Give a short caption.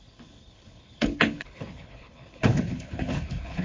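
Wooden slatted screen panel knocking and bumping against a timber frame as it is lifted and fitted into place: a few sharp knocks.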